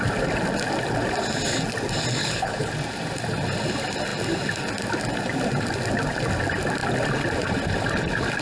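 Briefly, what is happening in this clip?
Underwater ambience picked up by a camera in its housing over a coral reef: a steady, muffled rushing of water with fine crackling throughout.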